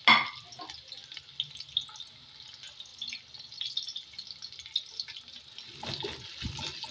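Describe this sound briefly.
Sliced onions sizzling and crackling in hot oil and ghee in a steel pot as they are stirred with a spoon.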